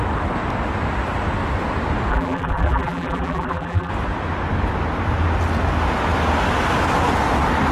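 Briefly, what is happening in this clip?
Street traffic noise.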